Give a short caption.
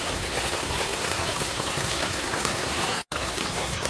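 Steady rain falling on leaves and plastic mulch: an even hiss with now and then a sharper drop tick.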